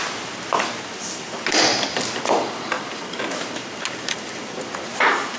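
Irregular sharp clicks and knocks as a kitchen dishwasher is opened and handled, its door and rack knocking. The loudest is a single thump a little under two seconds in.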